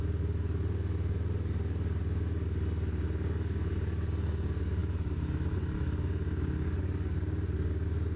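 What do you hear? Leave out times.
Kawasaki KRX side-by-side's engine running loud and steady, a low even drone while crawling slowly over a rocky trail.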